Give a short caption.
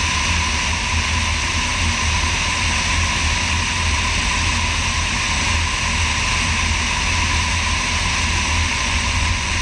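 Sonex light aircraft's engine and propeller droning steadily in flight, heard from a camera under the wing with wind rushing over its microphone.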